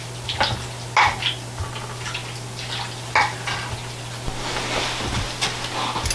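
Wooden spoon stirring diced fish and tomato in a glass dish, with a few light clicks against the glass; then, about four seconds in, the soft scraping of a vegetable peeler stripping cucumber skin.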